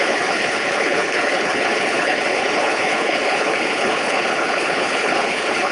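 Steady hiss of background noise with faint steady tones running through it and no distinct event, apart from a faint tick about a second in.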